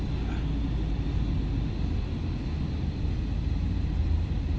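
Steady low rumble of road and engine noise from a car travelling along a busy freeway, heard from inside the car.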